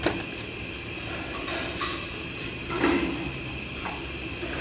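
A handful of short clicks and knocks from a radiator fan assembly being handled, over a steady low background hum.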